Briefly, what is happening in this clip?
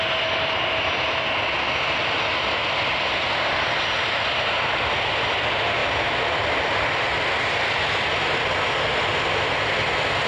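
Airliner jet engines: an Airbus A321 taxiing close by and an Embraer E-170 powering up for its takeoff roll.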